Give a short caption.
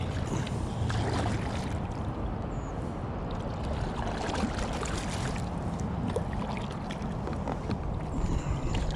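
Kayak paddles dipping and pulling through the water beside an inflatable tandem kayak, with irregular splashes and drips from the strokes, over wind on the microphone.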